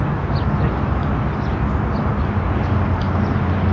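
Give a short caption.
Steady low vehicle rumble, with faint short high chirps scattered through it.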